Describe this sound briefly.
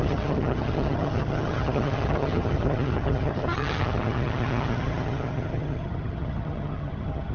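Steady drone of an Ashok Leyland AC sleeper bus on the move, heard from inside the cabin, with vehicle horn honks.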